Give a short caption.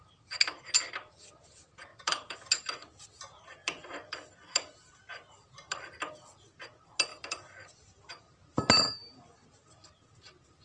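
Metal parts and hand tools clinking and tapping while a diesel engine's fuel injection pump is taken apart by hand.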